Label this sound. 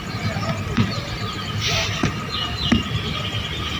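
clicks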